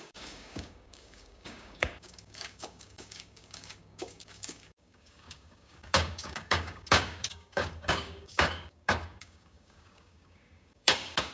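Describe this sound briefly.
Close-miked household handling sounds.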